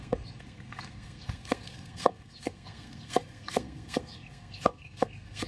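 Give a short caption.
Kitchen knife chopping green onions and garlic on a thick wooden cutting board.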